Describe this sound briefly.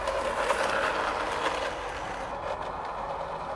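Garden-railway model tramcar running along the track, its wheels rumbling on the rails.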